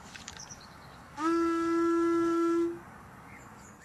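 A curved animal horn is blown: one long, steady note lasting about a second and a half, its pitch scooping up briefly as it starts.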